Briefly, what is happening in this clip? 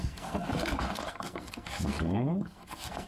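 Cardboard box and crumpled brown packing paper rustling and crinkling as a parcel is unpacked and the kit box inside is handled, with short sharp clicks and knocks.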